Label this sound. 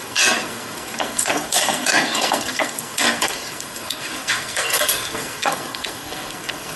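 ladle stirring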